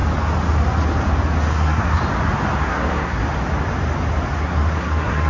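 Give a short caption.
Steady running noise of a vehicle in motion: a continuous deep rumble with a hiss above it.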